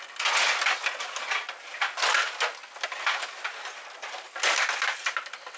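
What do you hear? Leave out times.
Rod hockey table in play: the rods and plastic players rattling and clacking as they are spun and slid, with the puck knocking about. The bursts come irregularly, with a few sharp knocks among them.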